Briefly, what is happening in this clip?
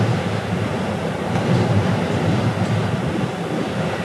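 Steady low rumble aboard a ferry under way at sea, with a faint steady hum and no distinct events.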